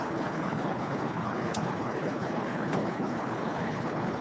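Steady rumble of city traffic from the elevated expressway overhead, with a couple of faint clicks.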